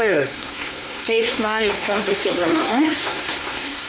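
Sliced onions and green masala paste sizzling in hot oil in a metal kadai, stirred with a steel spoon. A person's voice is heard over the sizzle at the start and again through the middle.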